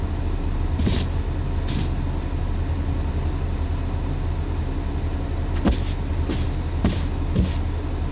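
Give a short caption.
A car's engine idling, heard from inside the closed cabin as a steady low hum.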